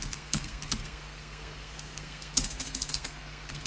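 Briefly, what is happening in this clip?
Typing on a computer keyboard: irregular key clicks.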